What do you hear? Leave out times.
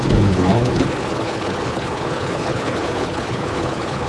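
Steady rain on a car's windshield and roof, heard from inside the car.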